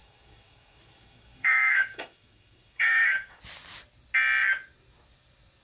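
Weather radio sending three short bursts of Emergency Alert System SAME data tones, each a fraction of a second of harsh warbling near 2 kHz, about a second apart. This is the end-of-message code closing a Required Weekly Test. A brief soft rushing noise comes between the second and third bursts.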